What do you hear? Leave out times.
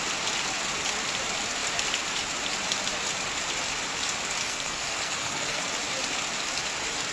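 Heavy rain falling steadily on corrugated tin roofing and sheet-metal fencing, a dense even wash flecked with countless small drop ticks, with water streaming off the roof edge onto the ground.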